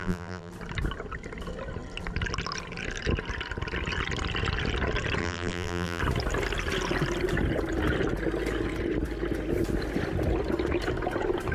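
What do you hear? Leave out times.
Underwater bubbling and rushing water at the camera as air bubbles stream past it, with many small clicks and crackles throughout.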